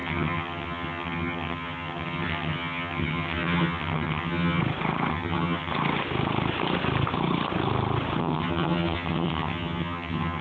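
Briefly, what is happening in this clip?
Cat purring close to the microphone.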